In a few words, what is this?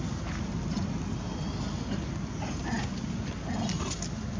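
ambient noise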